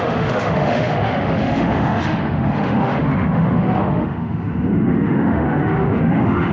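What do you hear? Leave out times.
Twin J79 turbojet engines of an F-4EJ Kai Phantom II in a loud, steady jet noise with crackle in the highs.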